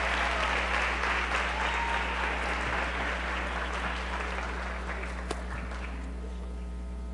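Audience applauding, the clapping dying away about five and a half seconds in and leaving a faint steady hum from the sound system.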